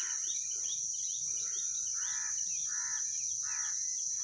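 Steady high-pitched chorus of insects, with quick small chirps over it and four short calls, less than a second apart, in the second half.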